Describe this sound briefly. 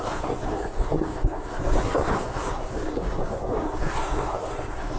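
Double-bladed kayak paddle dipping and pulling through calm creek water, alternating sides.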